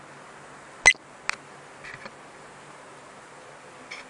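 A few sharp clicks and knocks from the camera being handled, the loudest about a second in, over a faint steady background hum.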